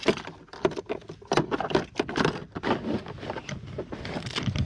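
Irregular knocks, clicks and rubbing of a landed largemouth bass and a handheld fish scale being handled in a plastic kayak, many sharp hits in quick succession.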